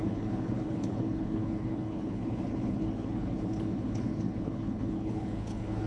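Cabin noise of a Boeing 767-300ER in its climb after takeoff: a steady drone of the jet engines and rushing air, with a low hum held at one pitch.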